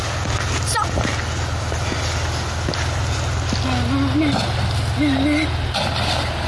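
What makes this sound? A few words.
child voice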